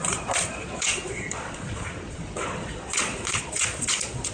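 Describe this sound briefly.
Stickerless 3x3 Rubik's cube being turned quickly by hand: sharp plastic clicks and clacks as the layers snap round.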